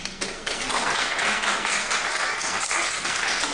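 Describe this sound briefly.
Audience applauding.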